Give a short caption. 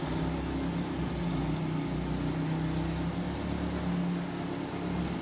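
Trumpf TruLaser Tube 5000 CNC tube laser cutter running: a loud, steady machine hum and hiss with a wavering low drone.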